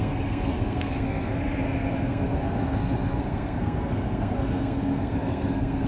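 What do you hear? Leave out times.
Diesel locomotive's engine running with a steady drone as it hauls a short train slowly across a steel railway bridge.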